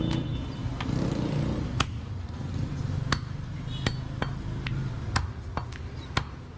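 A heavy cleaver chopping goat meat against a wooden chopping block, cutting it into smaller pieces. About eight sharp, separate chops begin about one and a half seconds in, roughly one every half second to second, over a steady low rumble of background noise.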